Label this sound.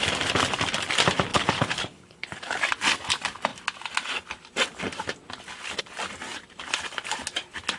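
plastic bag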